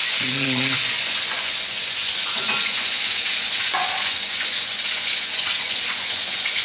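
Gourami fish frying in a wok of oil: a steady high sizzle, with a metal spatula stirring in the pan and one sharp tap a little past halfway.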